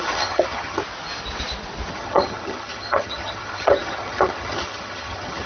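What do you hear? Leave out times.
A paintbrush tapping and knocking against the boards of a scorched wooden panel as finish is brushed into its joints: about seven short, light wooden knocks at irregular intervals.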